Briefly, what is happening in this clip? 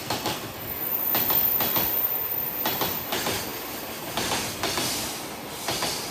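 Container freight wagons running through at speed, their wheels clattering rhythmically over the rail joints.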